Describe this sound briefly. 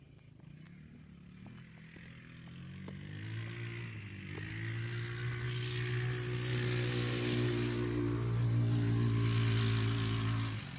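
TaoTao 150cc four-stroke ATV engine under way.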